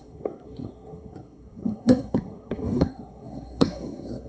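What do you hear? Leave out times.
Close-up biting and chewing of hard slate sticks: sharp crunchy snaps at irregular intervals, one at a time.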